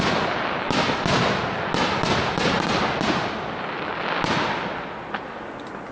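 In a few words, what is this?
fireworks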